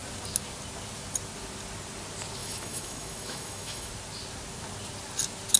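Thin brass spoon-lure blanks handled in the fingers, giving a few small, sharp clicks, two close together near the end, over a faint steady low hum.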